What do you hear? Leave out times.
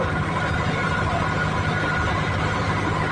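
Steady mechanical hum with a constant low drone from a freight train standing at the track, its locomotive engine running.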